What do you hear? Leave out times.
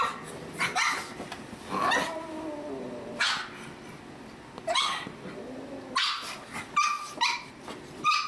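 A pug barking in short, sharp yaps, about fifteen barks at irregular intervals.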